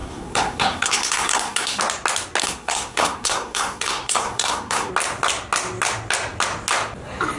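Hands clapping in a steady rhythm, about four claps a second. A child's voice starts just as the clapping ends.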